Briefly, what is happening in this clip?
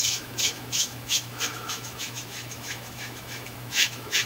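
Short, quick strokes of an injector razor with a Schick blade cutting stubble along the jaw and under the chin.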